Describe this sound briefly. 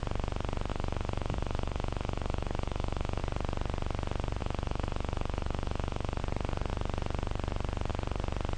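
Steady hiss and static of an old film soundtrack.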